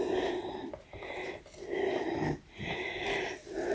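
A woman breathing audibly and fast, about five breaths in four seconds.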